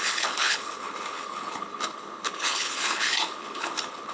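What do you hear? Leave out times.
Pages of a photobook turned by hand: paper rustling and sliding in several short bursts.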